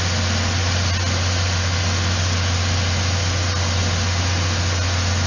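Steam locomotive C61 20 drifting slowly along the platform: a steady hiss with a low, even hum underneath and no exhaust beats.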